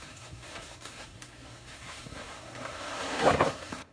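Plastic bubble-wrap packaging rustling and crinkling as it is unwrapped by hand, loudest about three and a half seconds in, then cutting off suddenly near the end.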